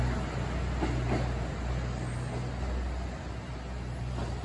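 KiHa 85 series diesel multiple unit pulling out and drawing away: a steady low diesel engine drone with running noise that slowly fades, with a few brief knocks along the way.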